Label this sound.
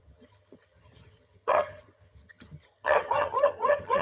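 dog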